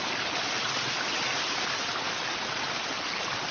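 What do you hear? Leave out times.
Steady rush of running water, like a stream or falling water.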